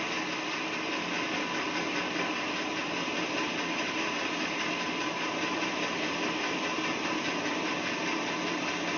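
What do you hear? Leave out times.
Band sawmill running steadily, its blade sawing lengthwise through a teak log as the carriage feeds it past. The sound holds the same level throughout.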